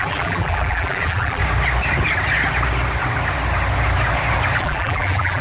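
A large flock of 29-day-old broiler chickens calling, with many short squawks and chirps overlapping throughout. Underneath runs the steady hum of the shed's ventilation fans.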